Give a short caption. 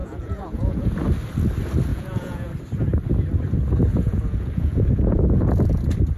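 Wind buffeting a phone microphone aboard a boat at sea.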